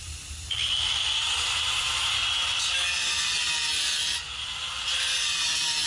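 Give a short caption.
Electric angle grinder with an abrasive disc grinding the side of a stainless steel beer keg.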